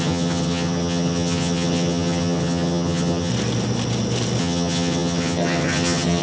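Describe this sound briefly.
Plastic wrap crinkling and rustling faintly as fingers roll and crimp the edge of a folded pie-crust turnover, over a steady low electrical hum.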